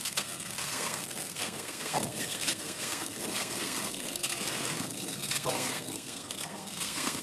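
Hands crushing a soft, gritty cement block: dense crackling crunches as it crumbles, with loose grit pouring and sifting through the fingers.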